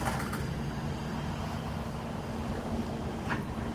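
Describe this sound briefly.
Heavy wrecker tow truck's engine running steadily.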